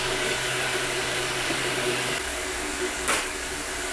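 Anycubic Kobra 3 3D printer running a print: a steady whir of its fans and motors. A low hum drops out a little past halfway, and there is one brief sharp sound near three-quarters of the way in.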